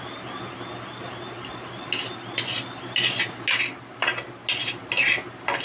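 Metal fork scraping and stirring through noodles against a plate, a quick run of about ten scrapes starting about one and a half seconds in, roughly two a second.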